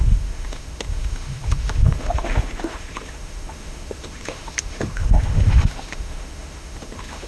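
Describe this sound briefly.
Canoe paddling.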